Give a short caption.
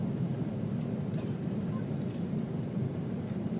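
Airbus A330-200 cabin noise on final approach, heard at a window seat over the wing: a steady low rumble of engines and airflow with flaps and landing gear extended.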